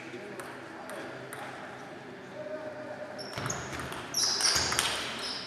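Table tennis ball clicking in a string of quick, sharp pings during the second half, over a low murmur of voices in a large hall.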